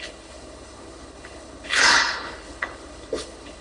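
A single sharp knock or slap about halfway through, trailing off briefly in a hard-floored room, followed by two faint ticks.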